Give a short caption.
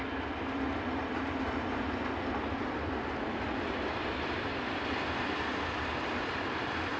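Freight train hauled by two SBB electric locomotives passing at speed.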